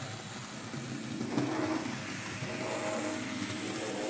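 Old N scale model train running on its track: a steady small electric motor and wheel hum that grows slightly louder and takes on a pitched whine about one and a half seconds in.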